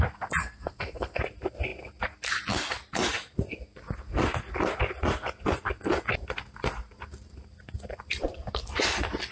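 Close-up mouth sounds of a man eating rice and chicken qorma by hand: irregular chewing and lip-smacking clicks, pausing briefly about two-thirds of the way through.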